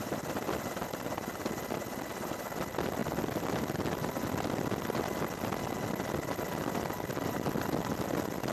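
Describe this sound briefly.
Helicopter running, heard from aboard.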